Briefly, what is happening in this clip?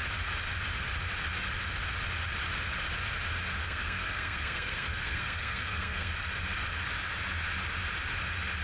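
Loud, steady rush of wind on the camera's microphone during wingsuit flight.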